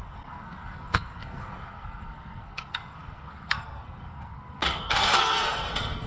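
A few sharp clicks and knocks, the loudest about a second in, over a low wind rumble on the microphone. Near the end comes a burst of close rustling.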